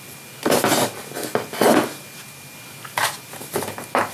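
Hands handling a Cat 5 cable and small tools on a wooden workbench: a few short, irregular rustles and clacks, the loudest about two seconds in.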